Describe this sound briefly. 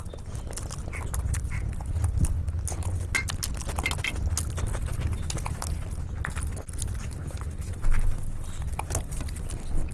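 Close-miked eating sounds: chewing of makki ki roti and sarson ka saag eaten by hand, with many short, sharp mouth clicks throughout. A steady low hum runs underneath.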